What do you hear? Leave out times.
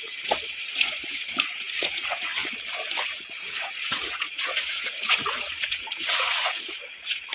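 Someone wading through a shallow river, water sloshing and splashing around the legs with each step. Underneath runs a steady high-pitched drone of night insects.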